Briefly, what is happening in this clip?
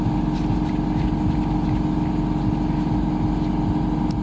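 A steady mechanical hum with several level tones that does not change, and a few faint, sparse clicks over it.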